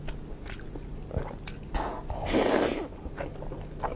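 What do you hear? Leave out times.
Eating black bean sauce noodles.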